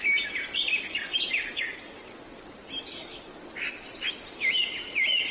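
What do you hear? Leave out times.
Birds chirping and singing over a steady high insect drone, with a couple of louder insect buzzes.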